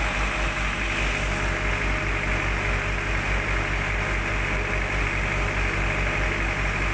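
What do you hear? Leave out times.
Engine of a flood-water pump running steadily under load, pumping floodwater out through its hoses. The even running sound breaks off briefly at several points and picks up again.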